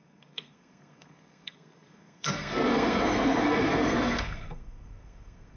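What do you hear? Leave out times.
Proxxon PD 250/e mini lathe started for a threading pass.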